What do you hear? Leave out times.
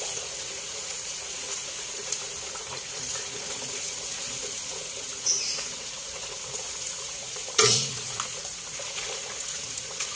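Peanut crackers (peyek) of rice-flour batter sizzling steadily as they deep-fry in hot oil in a stainless steel wok.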